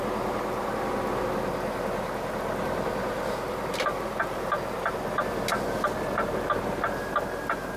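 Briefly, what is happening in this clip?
Inside the cab of a Scania R450 truck, its 13-litre inline-six diesel runs at low speed with a steady hum.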